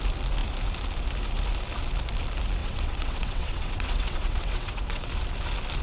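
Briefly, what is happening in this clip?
Inside the cabin of a 2010 Toyota Camry at highway speed in heavy rain: steady road and tyre noise on wet pavement, with rain hitting the windshield.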